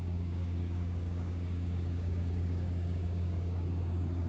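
Steady, loud drone of a small passenger plane's engine and propeller in cruise, heard from inside the cabin: an even low hum that holds one pitch throughout.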